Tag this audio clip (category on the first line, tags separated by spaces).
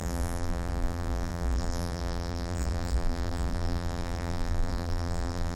Soundscapes > Nature
artistic-intervention data-to-sound Dendrophone natural-soundscape raspberry-pi sound-installation